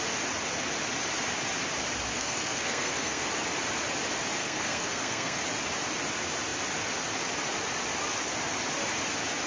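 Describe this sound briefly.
Heavy rain pouring steadily: a dense, even rush of noise that never lets up.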